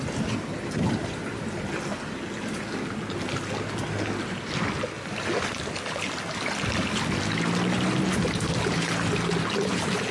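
Small waves lapping and trickling at the water's edge, with scattered light splashes. A low steady hum joins in for a couple of seconds near the end.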